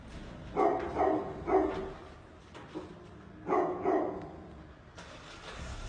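A dog barking in short bursts: a quick run of barks about half a second in and another couple about three and a half seconds in.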